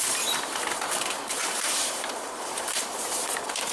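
Folded paper track mat rustling and crinkling as it is unfolded and handled, with a sharper crackle about three seconds in.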